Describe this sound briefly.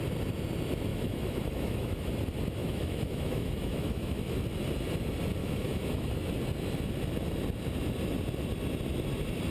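Honda ST1300 motorcycle at cruising speed: a steady, low rumble of wind on the bike-mounted camera, mixed with engine and road noise.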